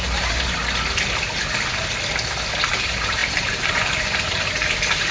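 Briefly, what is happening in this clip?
Small garden-pond waterfall spilling from a stone spillway into the pond: a steady splashing rush of falling water.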